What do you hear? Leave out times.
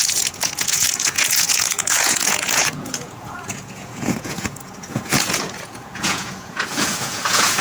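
Clear plastic wrapper being torn open and crinkled by hand around a small stamp, in two spells of rustling.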